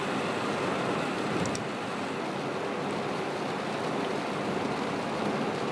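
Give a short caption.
Heavy rain drumming on a moving car and its tyres hissing through standing water, heard from inside the cabin as a steady wash of noise.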